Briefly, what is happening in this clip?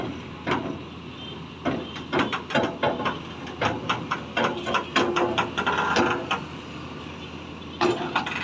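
JCB backhoe loader's diesel engine running steadily under repeated metallic clanks and rattles from the boom and lifting gear.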